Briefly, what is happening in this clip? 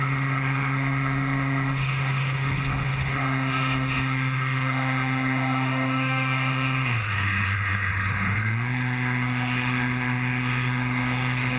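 RC model airplane's motor and propeller heard from on board the plane, running at a steady pitch.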